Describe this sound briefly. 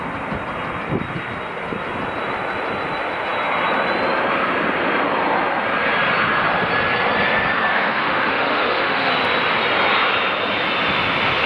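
Twin-engine jet airliner on landing approach with gear down, flying low overhead.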